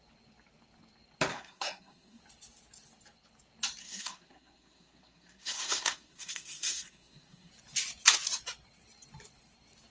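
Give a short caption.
Chopped onion and celery being added to a pot of boiling broth: about a dozen short, irregular splashes and clatters, some close together, over a faint steady hum.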